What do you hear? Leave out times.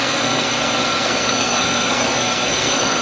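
Metal lathe running at steady speed, its chuck spinning a shotgun barrel, with a constant whine over an even mechanical drone.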